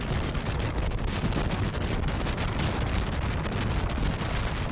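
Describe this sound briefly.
Steady, loud wind noise buffeting the microphone of a camera on a BMW R1200GS Adventure motorcycle cruising at dual-carriageway speed, with no clear engine note standing out above it.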